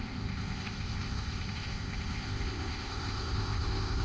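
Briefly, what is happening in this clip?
An engine running steadily.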